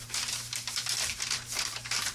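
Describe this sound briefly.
Crinkling and rustling of a USPS Priority Mail envelope being unfolded and pulled open by hand: a run of irregular crackles, with a faint steady low hum underneath.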